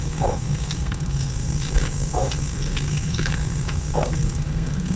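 Short animal calls falling in pitch, repeated at an even pace about every two seconds, over a steady high insect-like buzz. Faint splashing comes from an alligator thrashing a piece of bait in the water.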